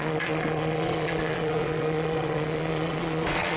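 Steady electrical hum from the running homebrew tube transmitter equipment, with a few knocks and scrapes as the metal control-box cover is handled, the loudest about three seconds in.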